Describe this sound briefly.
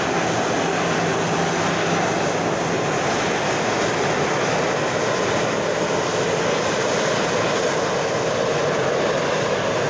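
Jet airliner engines running loudly and steadily for the whole stretch.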